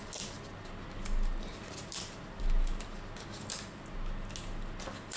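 Adhesive foam squares being peeled off their backing sheet and pressed onto a cardstock layer: light paper handling with a few scattered sharp clicks and rustles, the sharpest about two seconds in and near the end.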